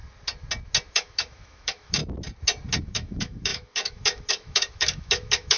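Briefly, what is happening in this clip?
Stick (shielded metal arc) welding with a SUZUKID IMAX80 inverter welder: a fast run of sharp crackling clicks as the electrode strikes the arc.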